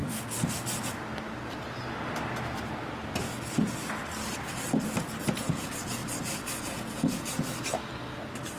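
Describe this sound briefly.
Paintbrush scrubbing paint onto a dollhouse wall: a steady rubbing, broken by a handful of short taps as the brush strikes the surface.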